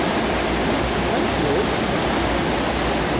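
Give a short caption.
Steady rush of a waterfall: an even, unbroken hiss of falling water.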